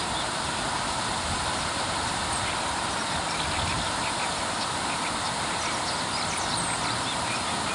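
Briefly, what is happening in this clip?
Steady rush of water pouring and foaming through a river floodgate, with a few faint, scattered high chirps over it.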